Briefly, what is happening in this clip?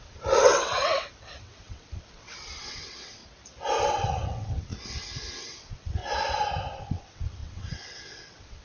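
A man's deep, forceful breathing in a recovery breathing exercise after strength training.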